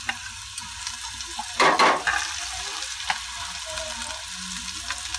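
Chopped onion sizzling in butter in an aluminium pressure-cooker pan, with a steel spoon clinking and scraping as chopped ginger and garlic are tipped in from a plate. There is a louder rush of sound about two seconds in.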